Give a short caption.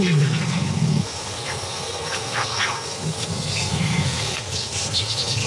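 A troop of baboons screaming in alarm, many short, high, overlapping shrieks and squeals.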